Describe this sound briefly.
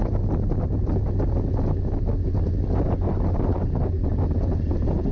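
Locost 7 kit car's engine running steadily with a low hum as the open car rolls slowly, with wind buffeting the microphone.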